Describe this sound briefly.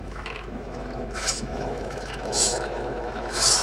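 Radio-controlled rock crawler with a Hobbywing 1800kv brushless motor climbing over rocks: the motor and drivetrain whine in short spurts as the throttle is fed on and off, with tyres and chassis scraping and knocking against the stone.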